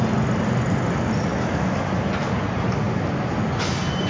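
Steady low rumble of outdoor background noise, with a couple of faint clicks and a brief thin high tone near the end.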